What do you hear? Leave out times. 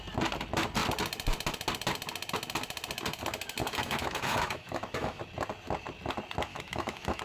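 Battery-operated crawling soldier action figure running.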